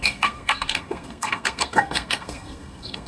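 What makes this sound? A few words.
chainsaw mill attachment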